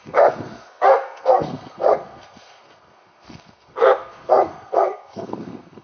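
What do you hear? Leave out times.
Hunting dog barking repeatedly at something it has found.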